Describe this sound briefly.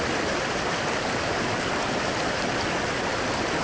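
Steady, unbroken rush of running water.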